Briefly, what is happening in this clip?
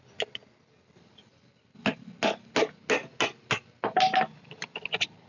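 Hammer blows on a used tractor hydraulic oil filter, punching holes through it. The sharp strikes come in runs of quick blows.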